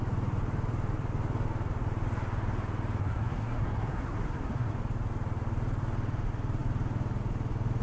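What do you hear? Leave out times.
Royal Enfield Bullet 500 EFI's single-cylinder engine running steadily while riding.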